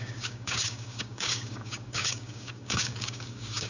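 Deck of astrology oracle cards being handled and shuffled by hand: a string of short, crisp card snaps at irregular intervals, about seven in four seconds, over a faint low hum.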